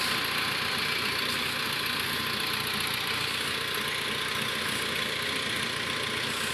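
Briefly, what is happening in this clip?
Tractor diesel engine running steadily under heavy load as a Mahindra Arjun tractor strains to pull a log-loaded trolley, hard enough to lift its front wheels.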